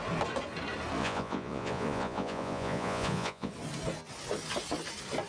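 Steel wheels of steam-train carriages rolling directly over the rails above, a loud continuous rumble with many sharp, irregular clicks and knocks.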